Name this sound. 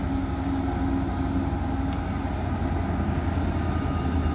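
freight train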